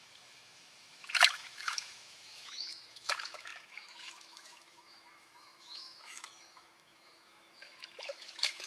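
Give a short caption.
Water splashing and dripping in a pot as a squid is washed by hand, in a few short separate splashes. Small birds chirp in the background.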